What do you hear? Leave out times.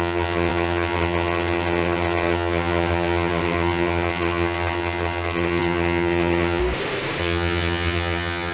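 Steady machine noise with a droning tone that shifts slightly in pitch.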